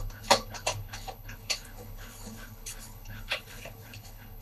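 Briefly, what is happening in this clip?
A litter of Doberman Pinscher puppies nursing.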